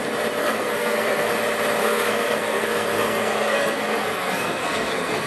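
New Holland tractor's diesel engine running steadily under load, pulling a plough through soft, bogged-down ploughed ground.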